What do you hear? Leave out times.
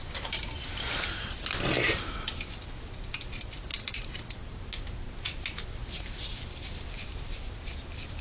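Hand screwdriver backing small screws out of a circuit board, with scattered light clicks of metal screws and parts being handled and a few sharp knocks.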